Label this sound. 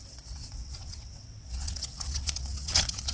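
plastic sachet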